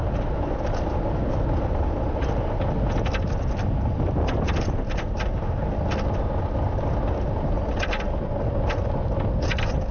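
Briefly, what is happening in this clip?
Riding a bicycle: a steady rushing noise of wind and tyres on the path, with frequent sharp crackling clicks and rattles.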